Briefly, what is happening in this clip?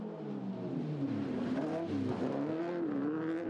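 Autocross race cars on a dirt track, their engines revving up and down repeatedly through the corners.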